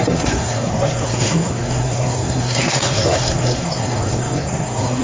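Steady high-pitched chorus of insects, with a few faint knocks and one sharper knock about two and a half seconds in.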